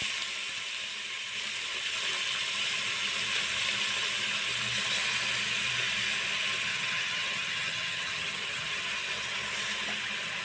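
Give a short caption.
Raw mutton pieces dropped into hot oil and fried onions in an aluminium pressure cooker, sizzling loudly and steadily from the moment the first pieces go in. A few sharp clicks are heard over the sizzle.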